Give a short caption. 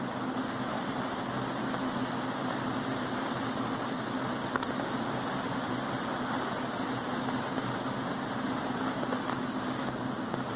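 Laser cutting machine running as it cuts laser ply.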